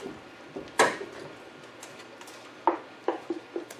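Metal tools and parts clanking as they are handled: one sharp clank about a second in, then a quick run of lighter clinks near the end.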